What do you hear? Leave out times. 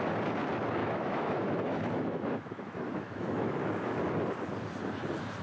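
Airbus A380's four jet engines: a high whine over a roar as the jet comes in on approach.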